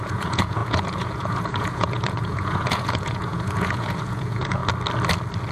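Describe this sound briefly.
Dishwasher running its wash cycle, heard from inside the tub: a steady hiss and splash of water spraying over the dishes, over a low hum from the pump, with frequent small ticks of spray hitting the dishes and racks.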